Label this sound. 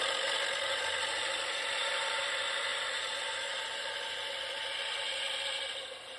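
disc sander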